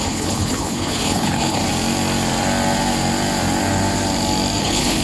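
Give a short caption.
Steady drone of an engine running at a constant speed, its pitch wavering slightly.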